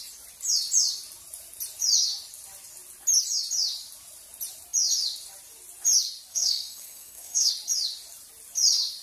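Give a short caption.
Female white-eye (pleci) calling.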